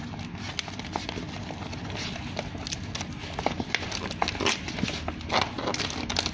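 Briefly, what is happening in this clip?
Paper backing and transfer tape of a plotter-cut vinyl decal crinkling and crackling as they are handled and peeled apart by hand.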